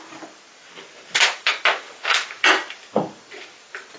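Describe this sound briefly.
Hard plastic clicks and knocks, about a dozen in quick succession, from a toy rocket and its clear plastic launch tube being handled and set down in a plastic bin.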